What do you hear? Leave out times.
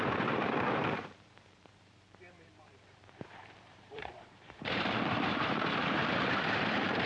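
Runaway stagecoach at full gallop: a dense rumble of hoofbeats from the team of horses and the coach's rattling wheels.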